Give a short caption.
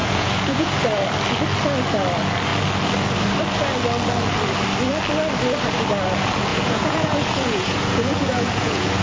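Military helicopters (an OH-6 light scout, an OH-1 and an AH-64D Apache) flying low and hovering close by, giving a steady rotor and turbine noise with a thin high whine. Spectators' voices chatter underneath.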